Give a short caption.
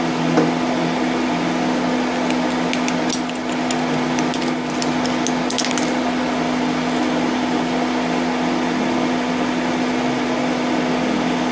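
A steady background hum.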